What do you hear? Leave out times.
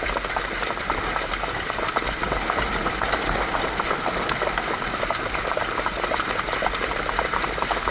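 Steady rushing noise of wind and track at racing speed on a helmet-mounted camera behind a trotting horse in a harness-racing sulky.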